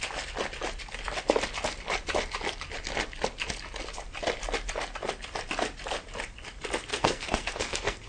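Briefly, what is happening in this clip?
A liquid cocktail with no ice being shaken in a clear plastic cup with a snap-on pink lid: fast, irregular sloshing with dense plastic clicks and crinkles.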